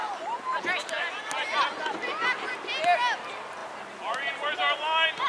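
High-pitched shouting and calling from several young players and people on the sideline across an open soccer field, the calls overlapping and coming thickest about two-thirds of the way through. There is a sharp knock right at the start.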